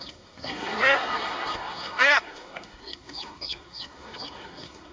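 A domestic duck quacks loudly twice, about a second in and again a little past two seconds. Throughout, a chick peeps steadily, about three short, high, falling peeps a second.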